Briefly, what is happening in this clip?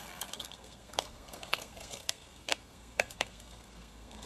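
Vinyl decal being weeded with a hook-tipped weeding pick, the waste vinyl peeled off the backing by hand: scattered sharp clicks and ticks.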